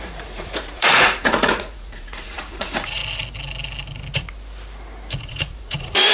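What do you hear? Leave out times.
Wooden knocks and thumps as the cut-out disc of the tabletop is lifted out of its round hole.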